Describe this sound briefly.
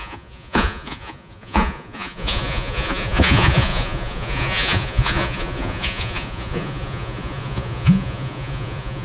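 Soft bread dough being kneaded by hand on a bamboo cutting board.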